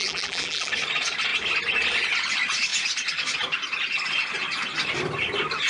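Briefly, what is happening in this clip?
A flock of budgerigars chattering and squawking, many birds calling at once in a dense, unbroken warble.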